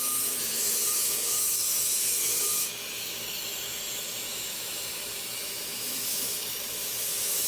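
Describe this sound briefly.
Electric power tool running continuously under load with a harsh hiss and a steady whine.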